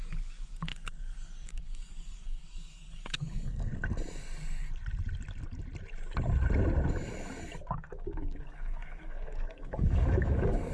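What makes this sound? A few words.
scuba regulator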